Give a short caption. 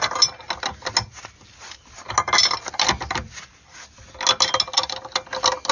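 A ratchet spanner clicks as it winds a nut down a threaded bar, drawing a cutlass bearing into the stern tube.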